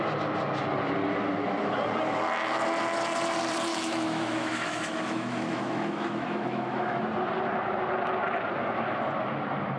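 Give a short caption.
A pack of short-track stock race trucks running at racing speed, several engines at once with pitches sliding up and down.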